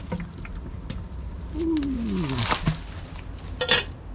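Aluminium cooking pots clinking and knocking as they are handled at a wood fire, with a sharper clank just before the end. A short falling call sounds about two seconds in.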